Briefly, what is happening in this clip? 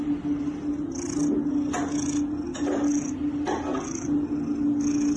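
Mother cat purring steadily while her kittens nurse.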